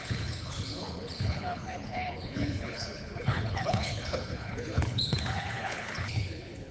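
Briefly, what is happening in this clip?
A basketball bouncing on a hardwood gym floor during live play, with repeated sharp bounces, brief high sneaker squeaks and players' voices ringing in the gymnasium.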